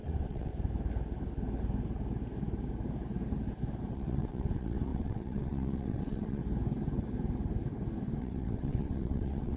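A Hunter Santa Barbara ceiling fan runs at speed. It makes a steady low rush of air from its spinning blades, with the downdraught buffeting the microphone.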